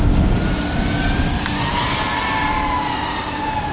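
Motor whine of a 5-inch FPV quadcopter (iFlight Nazgul) in flight, a few tones sliding slowly down and back up as the throttle changes, over low wind rumble on the microphone. A single sharp click comes about one and a half seconds in.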